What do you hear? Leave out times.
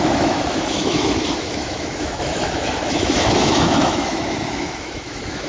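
Small sea waves breaking and washing up a sandy beach.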